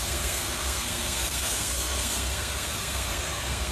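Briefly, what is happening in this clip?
Steady hiss over a low rumble, unchanging throughout: background machinery noise in a locomotive workshop.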